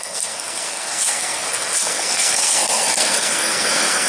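Leaves and stems of a tomato plant rustling as it is brushed and pushed through, with a few soft clicks.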